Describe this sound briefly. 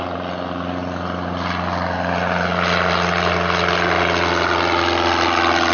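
Cessna 172 Skyhawk's piston engine and propeller climbing out after takeoff and passing the listener.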